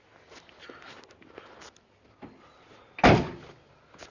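Door of a first-generation Toyota 4Runner slammed shut once, about three seconds in, with a short ringing decay. Before it come faint rustles and small knocks.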